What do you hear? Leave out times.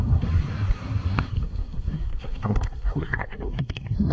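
Underwater water noise picked up by a camera in a waterproof housing on a speargun as it moves through the water.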